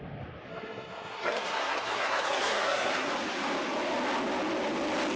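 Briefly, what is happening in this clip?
Jet aircraft flying past low.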